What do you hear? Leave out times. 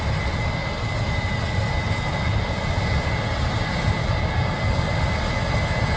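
Case IH 8230 Axial-Flow combine harvesting soybeans: its diesel engine and threshing machinery running steadily under load, a low rumble with a steady high whine on top.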